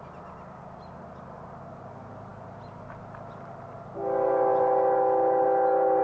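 CSX freight locomotive running toward the listener with a steady low rumble. About four seconds in it sounds its horn in one loud, long blast, a chord of several notes held steady.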